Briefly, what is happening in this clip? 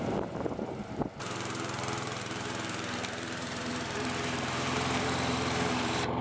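Petrol lawn mower engine on an old walk-behind mower deck converted to remote control, running steadily at a constant speed as the mower drives across the grass.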